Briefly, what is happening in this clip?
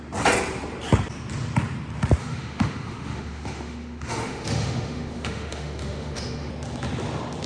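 Basketball bouncing on a hardwood gym floor.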